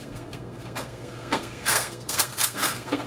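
A few light clinks and knocks of a spoon and kitchen utensils being handled, over a steady low hum.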